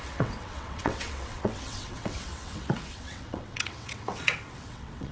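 Footsteps climbing a double-decker bus's staircase, about one and a half steps a second, over the steady low rumble of the Scania N230UD's engine, with a couple of sharper clicks partway up.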